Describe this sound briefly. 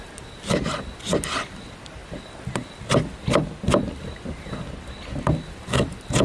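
Small kitchen knife dicing peeled tomatoes on a wooden log-slice cutting board.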